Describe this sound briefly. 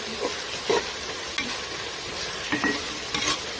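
Sliced onions sizzling as they are sautéed in hot oil in a pressure cooker, stirred with a steel spoon that clinks and scrapes against the pot several times.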